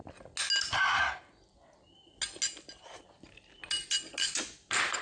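Metal spoon clinking and scraping against a ceramic bowl while food is scooped out. There are a few short clusters of clinks, each with a brief ring.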